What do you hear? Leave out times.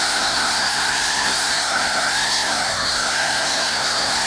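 Brushless motors and ducted propellers of an iFlight Cinelog 35 cinewhoop FPV drone whining, recorded by the naked camera on board. The pitch wavers up and down as the throttle changes, over a steady rushing hiss.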